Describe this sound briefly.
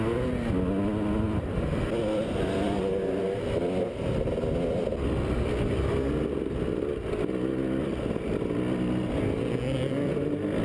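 Suzuki dirt bike engine revving up and down as it is ridden along a trail, its pitch rising and falling with the throttle and gear changes.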